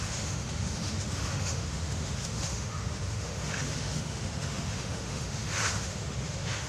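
Steady low rumble of wind on the microphone, with a few brief rustles above it, the loudest about five and a half seconds in.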